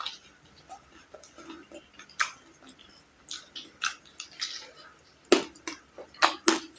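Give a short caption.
Close-miked chewing of a hand-eaten mouthful of rice with boiled spiny gourd and egg.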